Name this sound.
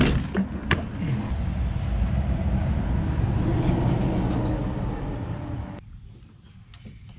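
handling noise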